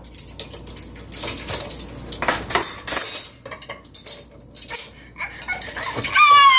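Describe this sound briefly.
Metal cutlery clinking and rattling in short irregular clatters as forks and spoons are pulled from a plastic dishwasher cutlery basket.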